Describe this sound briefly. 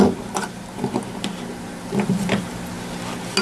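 Scattered small metallic clicks and ticks from a steel punch working the trigger pin retainer spring down inside a Ruger Mark IV pistol frame.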